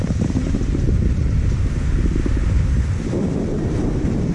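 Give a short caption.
Wind buffeting a GoPro Hero5 Black's microphone on a downhill ski run, a loud, steady low rumble mixed with skis sliding on snow.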